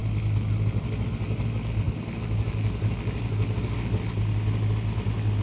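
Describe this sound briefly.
Small propeller airplane flying overhead, its engine giving a steady low drone.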